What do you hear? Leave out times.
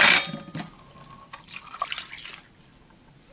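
Small steel drill-chuck parts being cleaned by hand.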